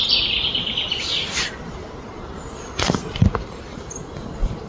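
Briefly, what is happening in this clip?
A songbird singing three separate trilled phrases, high-pitched, over a steady low outdoor background.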